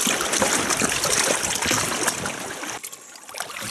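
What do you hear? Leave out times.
Water trickling and splashing around a small boat drifting on a river, with scattered small knocks and clicks.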